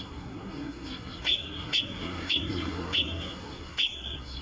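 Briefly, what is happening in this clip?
Alpine marmot giving its shrill alarm whistles.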